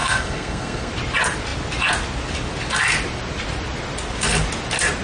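Several short rustles and knocks of things being handled and shifted on a closet shelf, a handful of separate sounds spread over a few seconds.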